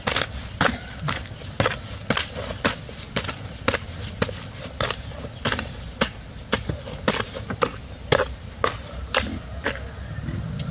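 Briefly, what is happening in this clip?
Short-handled hoes chopping into the soil between young corn plants while weeding.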